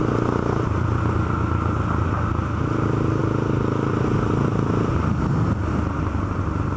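Honda CB300 motorcycle's single-cylinder engine running steadily under way at cruising speed, with road and wind noise.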